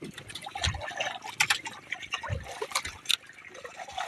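Sea water sloshing and splashing against a small wooden outrigger boat as a fishing net is paid out over the side. Scattered sharp clicks run throughout, with a couple of dull knocks against the hull.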